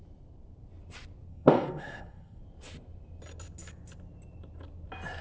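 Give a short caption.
Scattered small metal clicks and knocks as shift forks and other transmission parts are picked up and fitted into a Honda XR400 engine's crankcase half.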